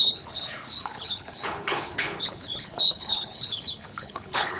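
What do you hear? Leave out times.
A group of ducklings peeping without pause in quick, high, short chirps, with frequent sharp splashes and dabbling in the water as they swim and bob.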